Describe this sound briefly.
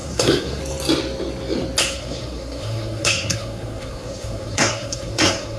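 Close-miked mouth sounds of a person eating by hand: short wet chewing and lip-smacking clicks, in scattered bursts.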